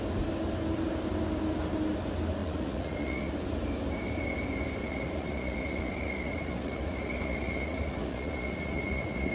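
Seibu Chichibu Line commuter train heard from inside the passenger car while running through a long tunnel: a steady running rumble. About three seconds in, a high, steady metallic wheel squeal joins it and carries on, wavering slightly.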